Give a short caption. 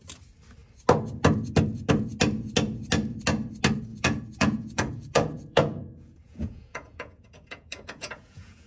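Hammer tapping a steel punch to drive the lower mounting bolt out of a 1992 Ford F-150's front shock absorber.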